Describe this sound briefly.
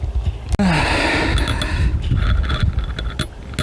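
Camera being handled and repositioned.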